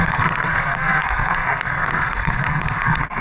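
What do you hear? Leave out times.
Water rushing and spraying around a stand-up paddleboard as it rides a wave, with wind buffeting the microphone; a steady, loud rush with no pauses.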